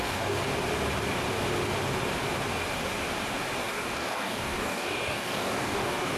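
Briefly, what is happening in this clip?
Steady cabin noise inside a moving 2012 NABI 416.15 (40-SFW) transit bus, heard from near the rear. Its Cummins ISL9 diesel engine drones low under an even hiss of road and air noise, with a faint steady high whine.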